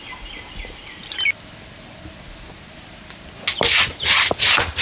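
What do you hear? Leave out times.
Fennel seeds being crushed with a cylindrical grinding stone on a stone slab.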